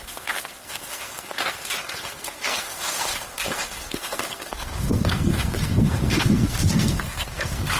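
Footsteps of a hiker walking along a mountain trail, irregular steps. About five seconds in, a loud low rumble comes in and covers the lower sounds.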